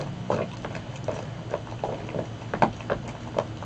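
Great Dane chewing raw meat and bone: faint, irregular crunching and wet smacking, several bites a second with a few louder crunches.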